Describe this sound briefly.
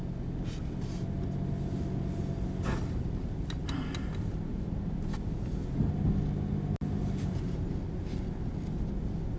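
Car engine hum and road noise inside the cabin, from a car driving slowly through town. The low drone is steady.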